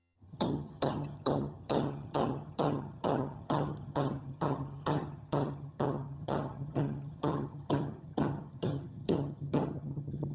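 Hammer driving nails into wood framing: a steady run of sharp blows, a little over two a second, that stops about nine seconds in.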